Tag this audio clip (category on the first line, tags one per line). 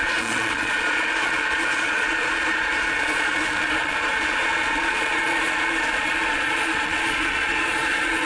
Sound effects > Objects / House appliances
Toilet
Flush
Vibrating